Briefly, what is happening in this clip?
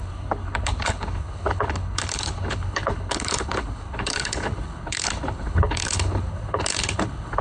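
Socket ratchet clicking as the bolts of a Sanli OHV 400 lawn mower engine's recoil starter cover are tightened.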